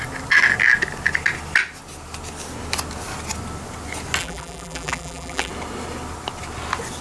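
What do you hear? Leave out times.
Clicks, taps and short scrapes of 3D-printed plastic gearbox parts being handled and fitted together onto a small DC motor.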